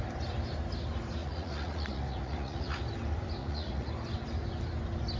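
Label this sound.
birds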